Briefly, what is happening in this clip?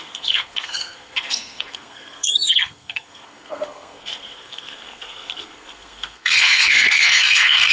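Rainbow lorikeet giving short, sharp squawks and chirps, singly and in quick clusters with pauses between.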